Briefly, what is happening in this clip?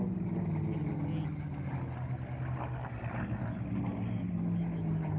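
V-12 piston-engined race planes, Allison- and Merlin-powered, flying past at speed. Their overlapping engine drones fall slowly in pitch as they go by and head away.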